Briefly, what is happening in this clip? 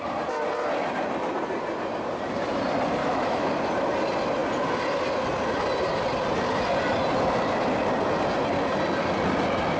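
Freight locomotive's multi-note chord air horn sounding four blasts, long, long, short, long: the standard grade-crossing signal. After the last blast, loaded freight cars roll past with wheels clacking over the rail joints.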